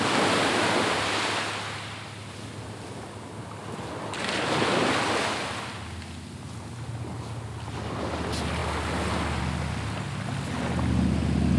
S W Coast Path, Swanage, UK - Swanage Beach Walking Meditation
A walking meditation along the seashore, back and forth between the groynes on this stretch of Swanage beach. Recorded on a Tascam DR-05 using the on-board coincident pair of microphones.